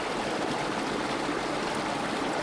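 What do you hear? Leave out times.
Creek water trickling steadily over rocks, a small cascade running into a pool.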